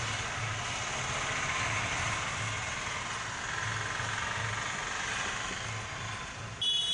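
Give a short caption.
Jangiri frying in hot oil in a wide kadai.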